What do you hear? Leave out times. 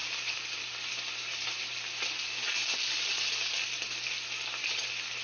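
Food sizzling and crackling in a hot pan: a steady hiss with scattered louder pops, over a faint low hum.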